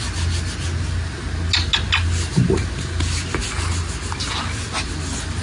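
Three quick kissing smacks about two seconds in, followed by soft rubbing and scraping sounds.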